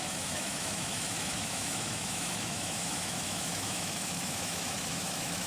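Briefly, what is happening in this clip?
Modified pulling tractor's engines idling at low revs: a steady, unbroken drone with no revving.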